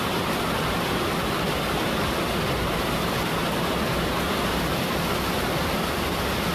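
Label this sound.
rain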